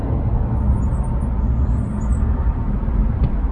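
Steady low rumble of outdoor background noise, with a few faint high chirps between a half and two and a half seconds in.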